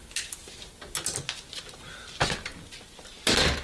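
A front door being handled and shut: a few light knocks and clicks, then a loud thump near the end.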